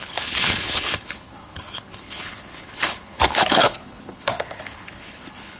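Paper bag and cardboard packaging rustling and crinkling as a metal sunglasses case is lifted out, loudest in a burst about three seconds in, followed by a short tap.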